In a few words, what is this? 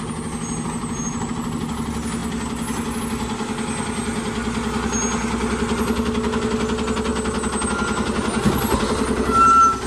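truck engine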